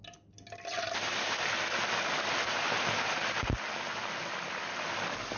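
Hot cooking oil in a wok breaks into loud, steady sizzling about a second in as two whole fish go in, after a few small clicks. A single dull knock about three and a half seconds in.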